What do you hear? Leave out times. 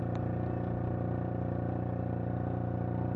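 Engine of the moving vehicle carrying the camera, running steadily at cruising speed with road and wind noise.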